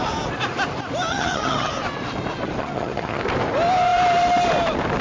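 Riders yelling on a wooden roller coaster, with a long held scream about four seconds in, over a steady rush of wind and the rumble of the train on the track.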